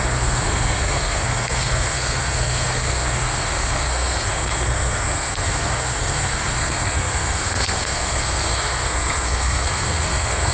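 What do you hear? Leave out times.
Forest ambience: steady insect drone with a low rumble underneath, broken by a few sharp clicks.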